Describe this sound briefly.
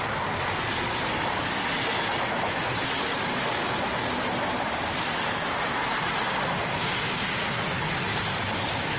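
Container freight train passing close by behind a locomotive.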